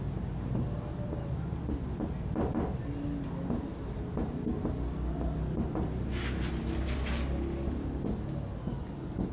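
Marker pen writing on a whiteboard: a series of short strokes and taps of the pen tip, with one longer stroke about six seconds in.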